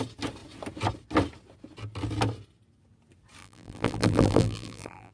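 Knocks and scrapes of a wooden bed-platform panel being lifted out of its frame. There are several sharp knocks at first, and the loudest handling comes about four seconds in.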